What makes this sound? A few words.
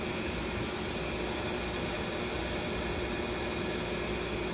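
hand handling parts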